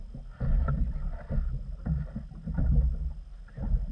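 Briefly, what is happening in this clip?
Waves slapping against the hull of an inflatable boat, with wind buffeting the microphone in uneven gusts.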